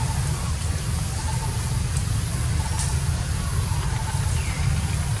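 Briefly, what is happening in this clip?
Outdoor ambience: a steady low rumble with a few faint short chirps and light clicks over it.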